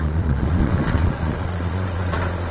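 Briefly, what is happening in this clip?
Duramax 6.6 L LB7 diesel engine of a Chevrolet Silverado dually working under load while pushing snow with a V-plow.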